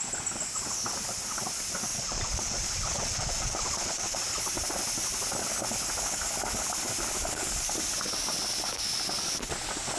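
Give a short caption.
Distant crackling and popping of a hillside slash-and-burn fire.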